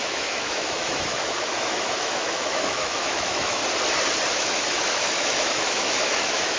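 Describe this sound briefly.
Heavy rain pouring steadily, a constant hiss of downpour splashing on the street and pavement.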